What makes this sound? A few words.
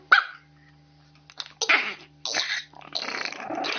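dog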